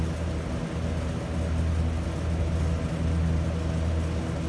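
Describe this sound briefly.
CNC router running with a steady low hum.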